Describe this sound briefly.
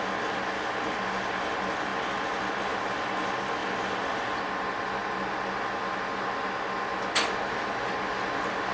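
1943 Sidney 16x54 engine lathe running under power, a steady, even mechanical noise from its drive and gear train with a low hum underneath.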